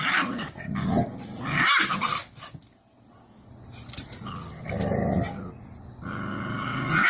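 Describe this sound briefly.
Cane Corso puppies barking and growling at their mother as she corrects them, in short clusters of sharp barks.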